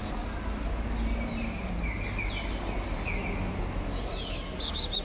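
Small birds chirping repeatedly in short, quick falling notes, with a cluster of sharp high chirps at the start and another near the end, over a steady low background rumble.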